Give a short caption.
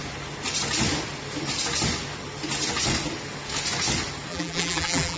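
Rat trap board making machine running.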